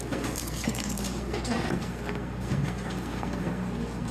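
Rustling of a canvas tote bag being rummaged through, with scattered light clicks and knocks from small boxes handled inside it, over a steady low hum.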